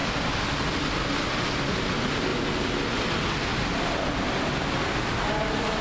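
Steady, loud rushing noise, even and unbroken throughout.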